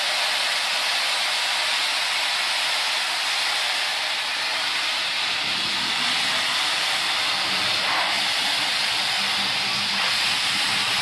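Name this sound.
steam locomotive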